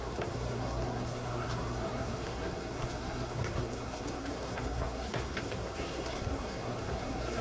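Parmesan-breaded tilapia fillets frying in a pan of oil: a steady sizzle with scattered small pops and crackles. A short sharp knock comes just after the start.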